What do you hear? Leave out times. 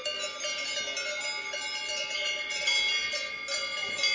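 A grazing herd's cowbells clanging continuously and unevenly, many bells of several pitches ringing over one another.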